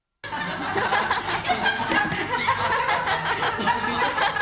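A group of people laughing and chattering together, cutting in abruptly after about half a second of silence.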